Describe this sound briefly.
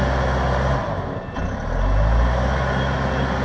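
Everun ER1500F compact wheel loader's engine running under load while it pushes heavy wet snow.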